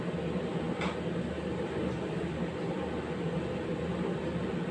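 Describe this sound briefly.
Steady low roar of a commercial gas kitchen range, with a metal ladle clinking against a steel wok a few times as chicken curry is stirred.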